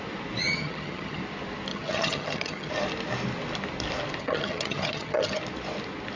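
Chopped dry fruits sizzling quietly in desi ghee in a nonstick frying pan as a spatula stirs them. The spatula knocks sharply against the pan twice a little after the middle, and there is a brief high squeak about half a second in.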